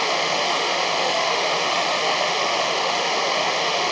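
Steady FM radio static from a handheld 2-meter receiver with its squelch open and no signal coming in, between the space station's voice transmissions.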